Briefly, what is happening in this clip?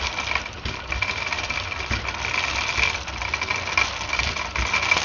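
Wooden spinning wheel being treadled, its flyer and bobbin turning steadily as fiber is twisted into a single.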